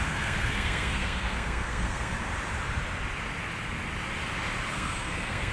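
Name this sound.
vehicle horn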